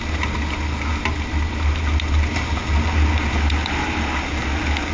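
Muffled, steady low rumble of a BMW F800GS parallel-twin engine and wind while riding a gravel track, with a few scattered sharp ticks.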